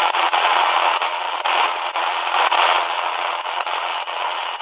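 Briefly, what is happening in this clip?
Shortwave static hissing from the XHDATA D-219 portable radio's speaker as its dial is tuned across the 4.75–5.06 MHz band. The noise swells and fades.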